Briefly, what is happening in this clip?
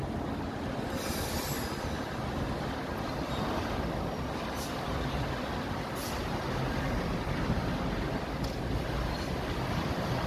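Steady low rumble of road traffic on the flyover overhead, with a few faint clicks.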